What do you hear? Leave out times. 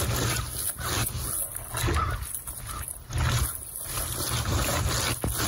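Wet sheets being scrubbed by hand against the corrugated metal ridges of a wooden-framed washboard standing in a galvanized tub of soapy water. The faint rasping strokes come at an uneven pace, with water sloshing in the tub.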